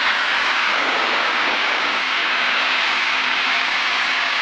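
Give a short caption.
Cabin noise of a single-engine light aircraft in flight: a steady engine and propeller drone mixed with airflow, with a faint constant low hum.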